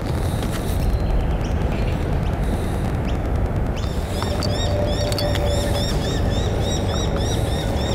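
Steady low rumble around a small boat while an angler plays a hooked bream. About halfway through, an even run of short high chirps, about four a second, sounds over a faint steady hum. Near the end, a few sharp clicks and splashes come as the fish thrashes at the surface.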